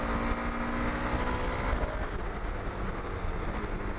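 KTM 1290 Super Adventure S V-twin engine running at speed on the road, with heavy wind rush. The steady engine note fades about one and a half seconds in, leaving mostly wind noise.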